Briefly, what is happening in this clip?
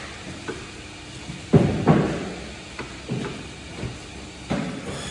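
Dull knocks and scrapes of a boning knife and a raw lamb shoulder being worked on a plastic cutting board during deboning.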